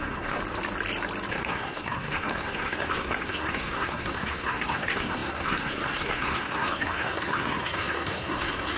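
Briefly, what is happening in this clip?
Small styrofoam-and-cement fountain running: water pours from a row of small pipe spouts into a shallow basin in a steady splashing trickle, with a faint steady low hum underneath.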